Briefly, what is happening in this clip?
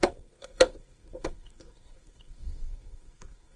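Small screwdriver driving a tiny screw into a model car's seatbelt fitting: light, scattered clicks and ticks of the tool and the parts being handled.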